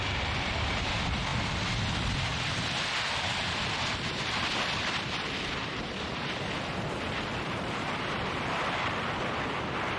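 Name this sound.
jet airliner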